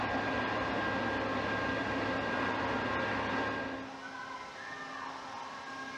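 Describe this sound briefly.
Engine and machinery noise around a ship's flooded well deck.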